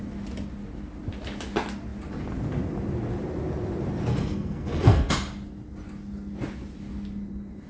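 Cologne Stadtbahn tram heard from inside, slowing to a stop: a steady drive hum and rumble with rattles and knocks, the loudest a heavy clunk about five seconds in.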